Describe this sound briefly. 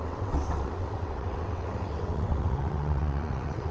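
Sheffield Supertram Siemens-Duewag tram passing close by on street-running track.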